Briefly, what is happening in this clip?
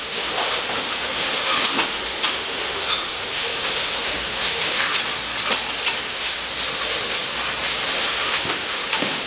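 Automatic carton packing machine running over a roller conveyor: a loud, steady hiss with frequent clicks and knocks.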